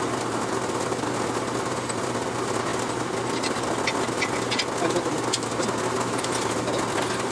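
A steady mechanical hum from a running motor, with scattered light clicks.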